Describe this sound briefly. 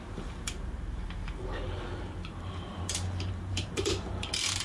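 Socket ratchet clicking in irregular runs as the sump bolts on a motorcycle engine are undone, with a few sharper metallic clinks in between.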